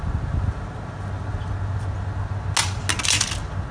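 Samsung Galaxy Ace 4 smartphone dropped back-down onto a concrete driveway: one sharp crack about three seconds in, then a quick clatter of smaller hits as it bounces and its back cover and battery come off.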